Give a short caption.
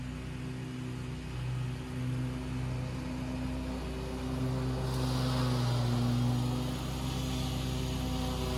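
Scag Tiger Cat II zero-turn mower's engine running steadily under load with the blades cutting grass.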